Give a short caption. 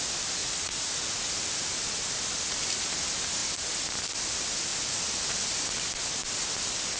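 Steady static-like hiss, strongest in the high range, with faint scattered clicks and crackles through it.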